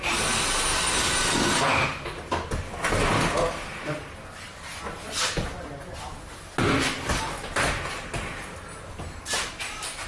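Knocks and bangs from a glazed double door being handled and fitted into its frame, with a steady rush of noise for about a second and a half near the start and the loudest bang about six and a half seconds in.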